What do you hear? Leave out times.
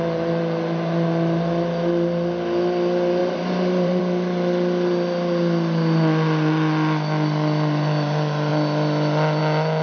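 Dodge Ram dually's 5.9-litre Cummins turbo-diesel pulling a sled at full throttle.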